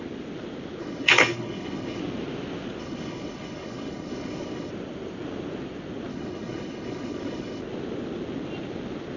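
Low steady background noise of an open microphone, broken once by a sharp double click about a second in.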